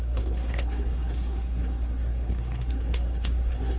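Scissors cutting through wired ribbon: a few short, sharp snips as the ribbon end is cut off at an angle.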